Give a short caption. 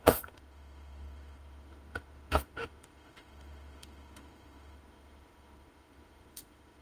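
Small metal parts and a hand tool clinking as they are handled and set down on the bench: a few sharp clinks.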